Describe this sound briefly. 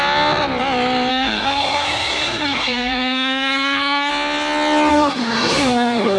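Drag-racing cars launching down the strip, a turbocharged Honda against a naturally aspirated Opel. An engine revs up through the gears: its pitch climbs, drops sharply at each of three upshifts and climbs again.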